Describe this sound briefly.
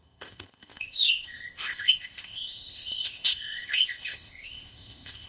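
Birds chirping in short, repeated calls, with scattered small clicks and crackles among them.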